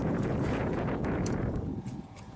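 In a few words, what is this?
wind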